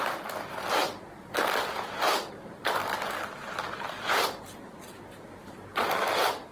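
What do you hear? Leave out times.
A pair of wire-toothed hand carders brushing cotton fibres, each pass of the top card making a short scratchy brushing stroke.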